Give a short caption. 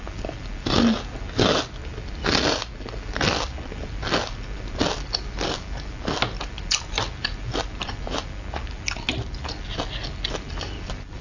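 Close-miked biting and chewing of spicy meatballs and fried tofu in chili broth: wet mouth smacks and soft bites repeated throughout.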